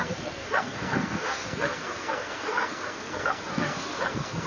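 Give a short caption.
A pointing dog whining and yipping in quick, high, uneven cries.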